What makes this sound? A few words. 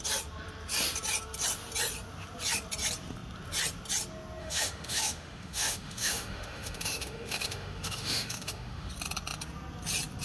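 carrot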